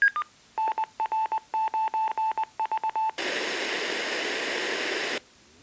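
Yaesu Vertex MLS-100 communications speaker playing a test file: a brief two-note beep, then a Morse code ID keyed in a steady tone, then about two seconds of pink noise hiss that cuts off suddenly, and near the end the start of a rising sine sweep.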